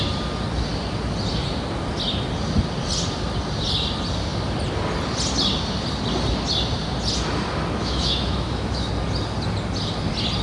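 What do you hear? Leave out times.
Small birds chirping.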